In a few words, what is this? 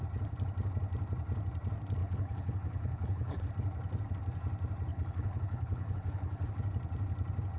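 UTV engine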